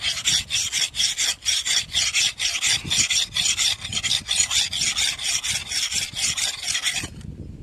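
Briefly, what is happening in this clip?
Steel blade of a curved palm-tapping sickle being rubbed rapidly back and forth over a sand-dusted sharpening surface to hone its edge. The gritty scraping strokes come in quick succession.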